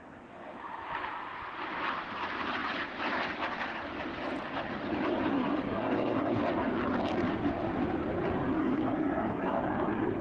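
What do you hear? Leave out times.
Saab J32 Lansen jet making a flypast.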